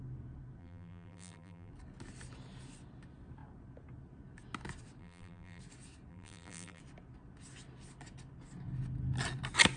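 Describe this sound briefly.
A small cardboard box handled and opened and a roll of mouth tape taken out.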